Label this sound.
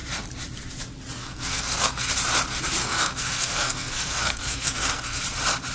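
rubbing hands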